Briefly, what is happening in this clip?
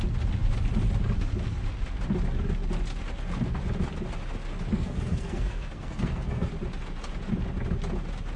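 Road and engine noise heard inside the cabin of a 2002 Volvo V70 on the move.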